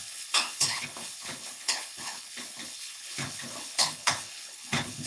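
Red curry paste frying in a wok, with a steady sizzling hiss, while a spatula stirs and scrapes it against the pan in irregular strokes about twice a second.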